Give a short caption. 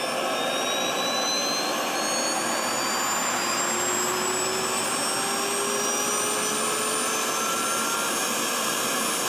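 Wren 75 KPro model jet turbine running up on its first successful start.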